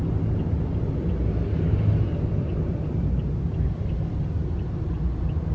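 Steady low road rumble heard from inside a moving taxi, engine and tyres, with a faint regular ticking over it.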